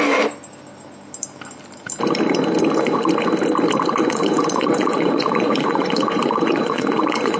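Ninja Hot & Cold Brewed System coffee maker brewing: a loud hiss lasting about a second, then after a short pause a steady stream of hot coffee pouring and dripping into a mug.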